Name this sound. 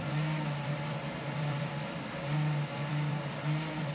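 blender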